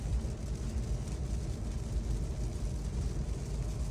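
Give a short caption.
In-cabin road noise of a Ram 1500 TRX pickup, its supercharged 6.2-litre V8, cruising at about 50 mph on a wet road: a steady low drone with tyre hiss. A few brief thumps stand out.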